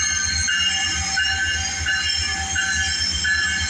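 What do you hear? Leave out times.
Steel train wheels squealing as a Metrolink train rolls slowly through the station, several high-pitched tones coming and going over a low diesel rumble.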